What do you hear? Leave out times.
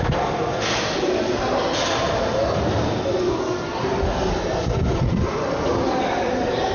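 A person's voice throughout, with a few low thuds and some light clinks.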